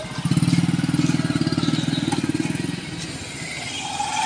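Motorcycle engine running with a fast, even pulse as the bike pulls away. It fades after about three seconds.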